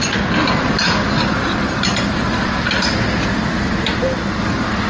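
Small metallic clicks and clinks, about five of them spread over a few seconds, as a car horn is turned by hand in its steel mounting bracket.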